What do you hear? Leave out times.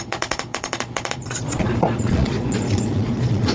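Steel trowel tapping bricks down into wet mortar in quick runs of many light taps, bedding each brick in place.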